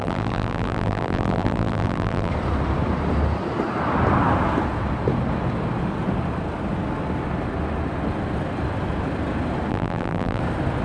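Steady street traffic noise from passing trucks and cars, swelling briefly about three and a half seconds in.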